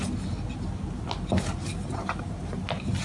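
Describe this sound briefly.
Wooden rolling pin rolling dumpling wrappers on a floured wooden board: scattered light knocks and clicks, over a low steady hum.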